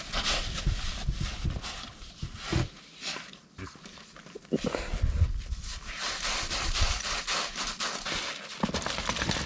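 Crunching and scraping in coarse, icy snow as a dog rolls, noses about and steps on a snowfield: an uneven run of crunches with a few louder thumps.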